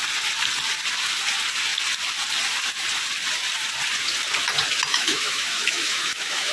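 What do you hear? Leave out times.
Steady hiss of rain falling, with a few faint clinks of spoons on plates.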